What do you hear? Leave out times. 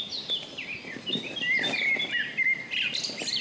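Small songbirds chirping and singing in repeated short phrases throughout, with scattered crunches and scuffs of feet moving on gravel.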